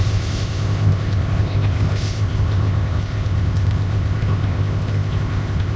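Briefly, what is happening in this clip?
Diesel-electric locomotive EGM621 running steadily, heard from inside the cab.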